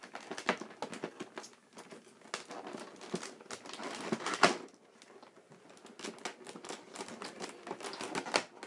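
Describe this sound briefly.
Plastic toy packaging being handled: irregular crinkling with sharp clicks.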